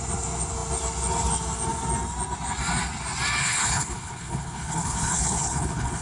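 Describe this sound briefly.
Black Darter 250 quadcopter's motors and propellers whirring faintly in flight.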